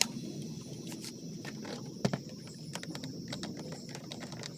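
PVC pipe pieces being handled and pushed together: scattered faint plastic clicks and taps, with one sharper click a little past two seconds in.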